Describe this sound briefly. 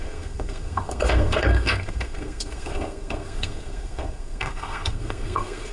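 Small clicks and scrapes of a Watts 909 backflow assembly's number 1 check being worked loose with a tool and lifted out of the bronze body.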